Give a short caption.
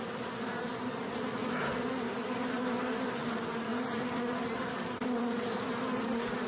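Many honey bees buzzing together on comb, a steady, even hum of wingbeats.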